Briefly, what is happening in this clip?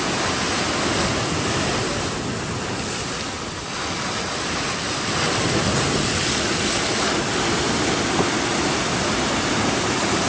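Sea surf breaking and washing over shoreline rocks.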